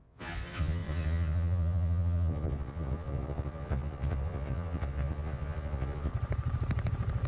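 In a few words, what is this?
scooter engine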